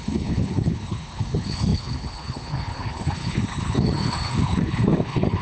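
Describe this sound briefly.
Electric motors and propellers of a four-engine RC model B-29 whining, the pitch stepping up and down several times as the throttle changes. Gusty wind rumbles on the microphone underneath.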